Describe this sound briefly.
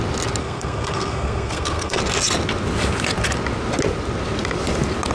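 Scattered light rustles and small clicks as kittens paw and nuzzle about close to the camera.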